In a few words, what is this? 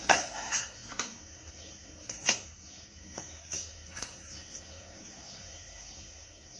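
phone parts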